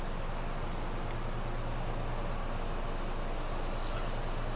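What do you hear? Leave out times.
Steady rushing noise and low hum from an Amtrak passenger train standing at the platform with its equipment running.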